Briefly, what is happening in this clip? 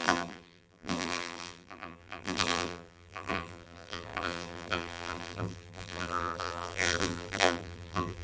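Metal spoons and chopsticks clinking and scraping against bowls as two people eat, in short irregular clicks.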